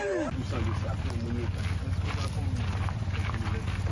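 Indistinct voices of a group over a steady low hum, with scattered light clicks; the sound changes abruptly about half a second in.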